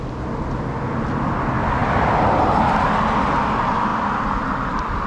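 A car passing on the street, its tyre and road noise swelling to a peak about two and a half seconds in and then fading away.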